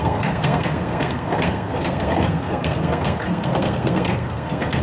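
Manual A-frame trailer tongue jack being cranked down, its gears clicking in an uneven run of several clicks a second as it lowers the trailer tongue onto the hitch ball.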